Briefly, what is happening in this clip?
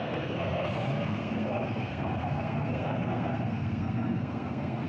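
Aircraft engine noise from a plane flying overhead.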